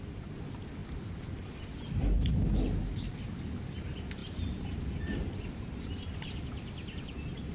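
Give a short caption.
Outdoor ambience: a low rumble of wind on the microphone.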